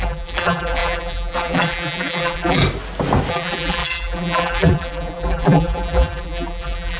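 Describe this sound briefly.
The hollow white metal tubes of a baby jumper's portable stand clinking and knocking against each other, the box and the floor as they are pulled out of the carton, a dozen or so irregular knocks with rustling of cardboard and packaging in between.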